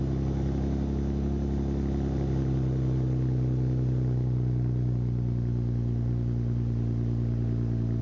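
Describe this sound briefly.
Infiniti Q60 twin-turbo V6 through an unresonated Fast Intentions catback exhaust with lower downpipes, on a cold start.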